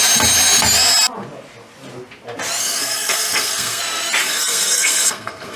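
Cordless drill driving a screw through a plastic pipe clip into a wall: a high, steady motor whine that stops about a second in, then a second, quieter run for a little over two and a half seconds.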